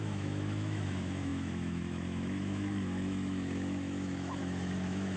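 ATV (quad) engine running under load as it tows a sled of riders through deep mud, holding a fairly steady speed with small rises and dips in pitch.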